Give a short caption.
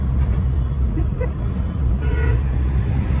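Steady engine and road rumble from a moving vehicle.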